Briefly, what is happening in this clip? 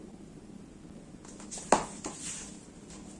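Paperback book pages being handled and turned.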